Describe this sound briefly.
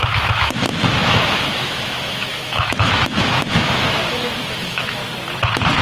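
Aerial fireworks display.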